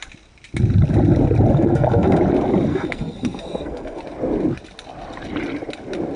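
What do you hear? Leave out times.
A diver's breathing regulator underwater.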